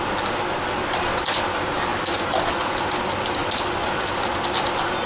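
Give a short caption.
Computer keyboard keys tapped in scattered strokes over a steady hiss, a few keystrokes louder than the rest.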